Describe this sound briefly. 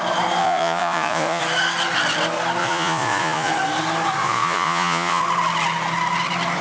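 A field of banger-racing stock cars running at once, their engines revving up and down as they race around the oval, many engine notes overlapping and rising and falling in pitch.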